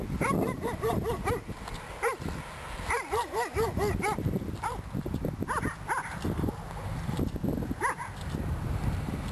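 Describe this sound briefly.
Stray dogs barking over and over in short barks.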